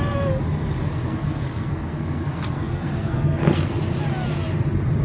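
Steady low engine and tyre rumble heard inside a car's cabin on a winding hill road. A few short falling whistles are heard at the start and again near the end, with a couple of sharp clicks in the middle.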